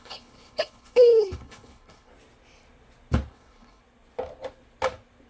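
A toddler's brief, high-pitched falling cry about a second in, then a single thump and a few light taps as plastic toys are handled.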